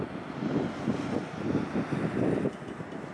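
Rumble of an Airbus A380-800's four Rolls-Royce Trent 900 jet engines as the airliner rolls out on the runway just after touchdown. The rumble eases somewhat about two and a half seconds in.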